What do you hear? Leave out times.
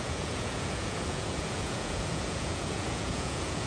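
Steady rush of a waterfall, an even wash of falling water that grows slightly louder.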